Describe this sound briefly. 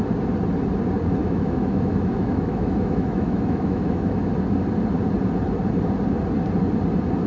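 Steady cabin noise of a jet airliner in cruise, heard inside the cabin: an even, low rumble of engines and rushing air with a steady low hum, unchanging throughout.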